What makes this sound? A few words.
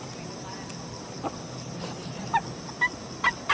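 animal call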